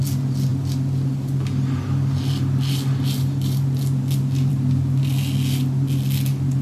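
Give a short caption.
Double-edge safety razor with a King C. Gillette blade scraping through lathered stubble in short, quick strokes, shaving against the grain, in two runs with a brief pause between them. A steady low hum sits underneath.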